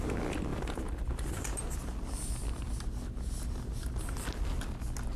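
Light clicks and rustles of a camera being lowered and repositioned on its mount, over a steady low room hum.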